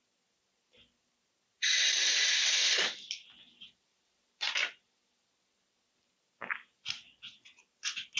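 An unfired clay whistle blown in a test: a breathy rush of air about a second long with only a faint tone. It is followed by several shorter airy puffs and a click or two. The whistle's airway is still too restricted to sound cleanly.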